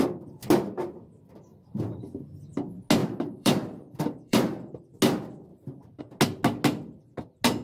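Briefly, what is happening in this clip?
Mallet blows on a block of wood laid on an aluminium hollow plank, knocking the plank down into the truck side's frame.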